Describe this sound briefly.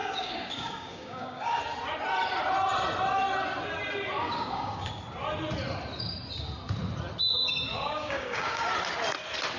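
A basketball being dribbled on a wooden sports-hall floor during a game, with repeated bounces. Players' and spectators' voices call out throughout, echoing in the large hall.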